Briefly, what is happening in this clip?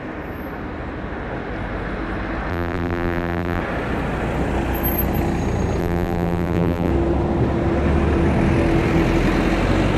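Street traffic.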